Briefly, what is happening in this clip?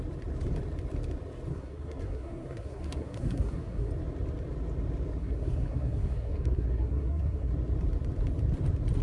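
Car driving along a city street, heard from inside the cabin: a steady low rumble of engine and tyres on the road.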